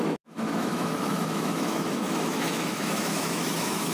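Auto-rickshaw engine and road noise heard from inside the open cabin while riding, a steady drone. It cuts out abruptly for a moment about half a second in, then carries on.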